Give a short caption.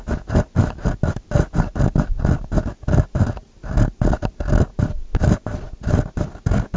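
Fingertips and fingernails scratching and rubbing quickly right on a handheld recorder's microphone capsules: a dense, fast run of scratchy clicks and rustles.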